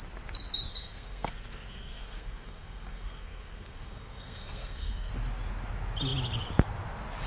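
Birds chirping in short high calls now and then over a steady low rumble of wind on the microphone, with a single sharp click about six and a half seconds in.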